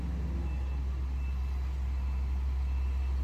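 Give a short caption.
Heavy diesel engines of an asphalt paver and a dump truck running steadily at a road-paving site: a loud, deep, constant drone.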